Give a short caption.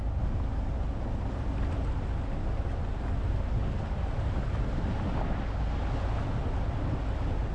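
Motorboat engine running at a steady cruise, a constant low rumble, with water rushing along the hull and wind on the microphone.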